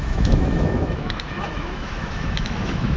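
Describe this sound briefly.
Motorcycle riding through town: wind rushing over the on-board microphone with the bike's engine running underneath.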